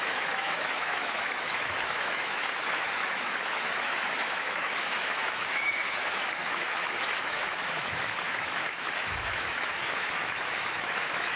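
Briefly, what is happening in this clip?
Audience clapping steadily in one long, unbroken round of applause.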